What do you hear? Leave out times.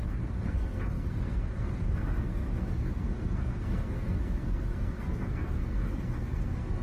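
Hand-held hair dryer running steadily: an even, low-heavy airflow noise with no pauses.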